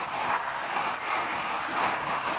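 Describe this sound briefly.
Chalkboard eraser rubbing over a chalkboard in quick back-and-forth strokes, wiping off chalk writing.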